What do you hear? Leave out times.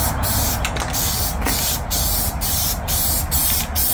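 Aerosol spray can of Rust-Oleum primer hissing in long continuous passes.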